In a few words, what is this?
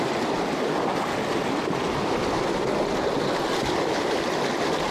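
river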